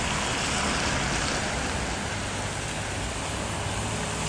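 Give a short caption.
Street traffic on a wet road: vehicles driving past with tyre hiss on the wet asphalt. A vehicle engine runs close by.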